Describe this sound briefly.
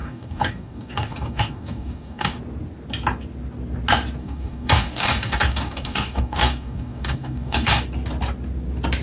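Irregular clicks, taps and small rattles from hands handling a disassembled battery charger: wiring connectors being worked loose and the circuit board and its parts shifted.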